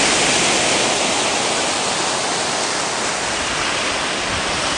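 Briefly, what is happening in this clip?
Sea surf breaking and washing up a sandy beach, swelling and ebbing in slow surges.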